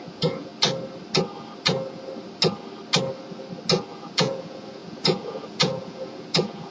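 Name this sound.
printer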